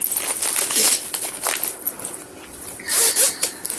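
A zippered fabric project pouch and its paper chart being handled: rustling, small clicks and a zipper being pulled, busiest in the first two seconds.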